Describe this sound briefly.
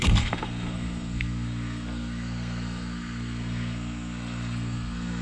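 A steady low motor hum.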